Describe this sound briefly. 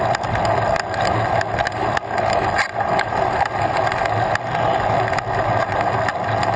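Mountain bike rolling along a paved road: steady rolling noise from the tyres, with frequent small rattles and clicks from the bike.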